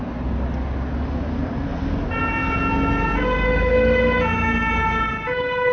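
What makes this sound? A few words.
siren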